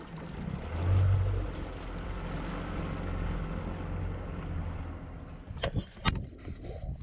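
Boat motor running steadily as the boat moves over the water, with a rush of wind and water. Two sharp knocks about five and a half seconds in, the second the louder.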